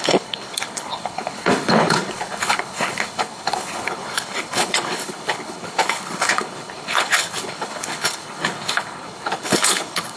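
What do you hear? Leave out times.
Hands working the plastic ignition coils and their connectors on a car engine: scattered clicks, scrapes and rattles.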